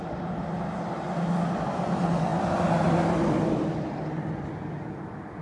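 A motor vehicle driving past: a steady engine hum with road noise that swells to its loudest about three seconds in, then fades.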